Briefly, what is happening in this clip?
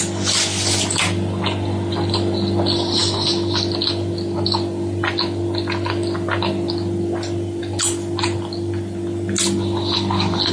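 A person chewing a mouthful of food with the mouth closed: faint, soft crunching and small wet mouth clicks, over a steady low hum.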